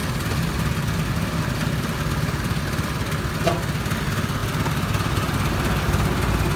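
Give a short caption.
Motorized sugar cane juice press running steadily with a low hum as cane stalks are fed through its rollers.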